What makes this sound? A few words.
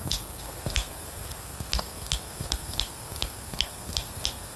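tapping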